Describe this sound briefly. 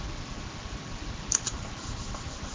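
A few faint clicks and crackles of stiff card and tape being handled and bent, over a steady low background noise.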